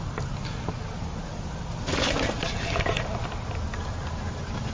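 A game fowl rooster flapping its wings in one short flurry about two seconds in, over a steady low rumble.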